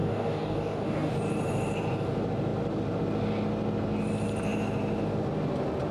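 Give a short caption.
Motorhome engine running steadily at low speed, heard from inside the cab as it creeps along.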